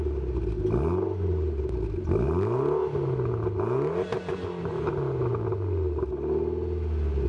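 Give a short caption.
Exhaust of a Mitsubishi Lancer Evolution X GSR's turbocharged 2.0-litre four-cylinder engine, revved in quick blips while the car stands still.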